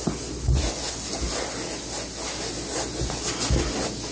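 Hands rubbing and pressing a cloth doll body stuffed with fiberfill and pellets, a soft fabric rustle with a few dull bumps, the clearest about a second in and near the end.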